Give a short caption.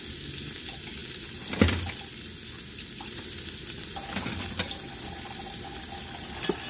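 Slices of ranch cheese frying in oil in a nonstick skillet with a steady sizzle.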